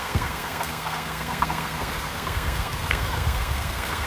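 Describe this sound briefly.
Steady rain falling, with scattered drops pattering.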